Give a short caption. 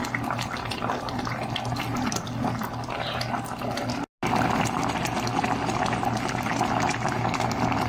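Fish-head stew in coconut milk bubbling in a pot on the stove.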